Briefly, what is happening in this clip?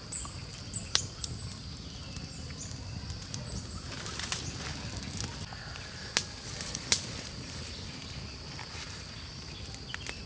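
Forest ambience: a steady high-pitched insect drone.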